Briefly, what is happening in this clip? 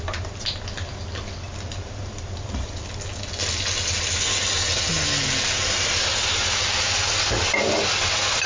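Pork belly and garlic frying in a wok, with a light sizzle and scattered scrapes of a metal spatula.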